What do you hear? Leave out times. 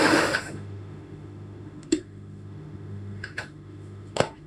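Electric sewing machine stitching dense satin-stitch fill into small triangle motifs, run in bursts under hand-guided fabric.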